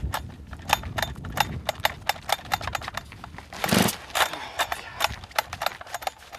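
Husqvarna 390XP two-stroke chainsaw just after a cold start, idling rough and uneven as a fast, irregular popping and crackling, with one louder burst about three and a half seconds in.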